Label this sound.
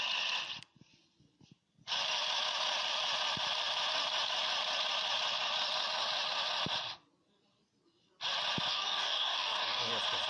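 sewing machine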